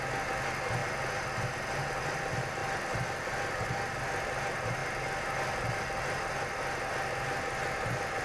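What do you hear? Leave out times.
2006 Ford Escape's 2.3-litre four-cylinder engine idling with an uneven, stumbling low pulse: it is misfiring on all four cylinders, as crank-velocity analysis confirms.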